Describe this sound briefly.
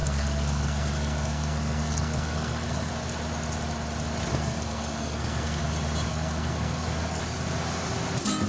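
Vehicle engine and road noise heard from inside the cabin while driving, a steady low hum that swells and eases several times with speed.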